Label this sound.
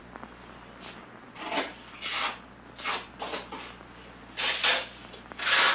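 fabric rustling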